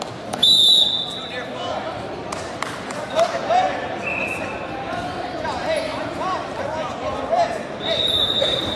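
Referee's whistle blown in a short, loud blast about half a second in, and again near the end, over spectators shouting and scattered thuds on the mat.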